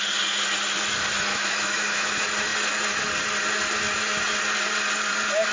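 Ricco electric mixer grinder running at a steady speed, its motor whirring with a constant hum as it grinds dried red chillies into a wet paste.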